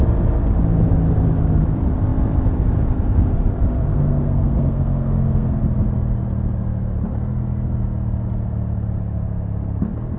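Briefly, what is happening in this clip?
Aprilia Tuono 660's parallel-twin engine running on the move, with a low rush of wind over the microphone.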